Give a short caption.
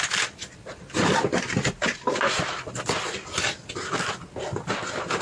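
Cardboard packaging and a plastic bag rustling and crinkling in bursts as hands unpack a board game's box, with a few sharper knocks of plastic pieces against cardboard.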